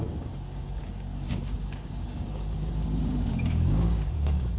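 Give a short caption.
Beach buggy's engine running as it drives, with knocks and rattles over the ride.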